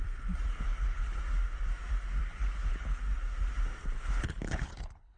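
Rushing water and a steady buffeting rumble on the camera microphone during a ride down an enclosed water-slide tube. Near the end there is a short burst of splashing, and then the sound suddenly drops to a muffled hush.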